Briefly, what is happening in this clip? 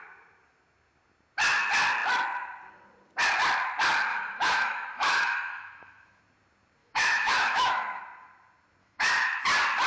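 Miniature schnauzer barking at a mango: about two dozen sharp barks, some single and some in quick runs of two to four, with short pauses between. Each bark echoes off the hard tiled room.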